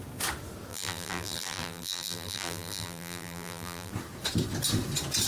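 Bipod of an all-metal RPK airsoft replica being unfolded: sharp clicks and light knocks about half a second apart, then a quicker cluster of clicks near the end as the legs are swung out and set.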